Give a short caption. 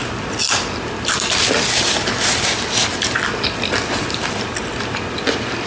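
Close-miked chewing of crunchy potato chips.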